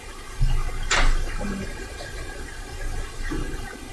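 Hands operating a vintage Webcor reel-to-reel tape recorder: a low thump, then one sharp mechanical click about a second in, over a faint steady hum and rumble from the machine.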